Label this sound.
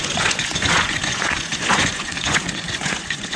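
footsteps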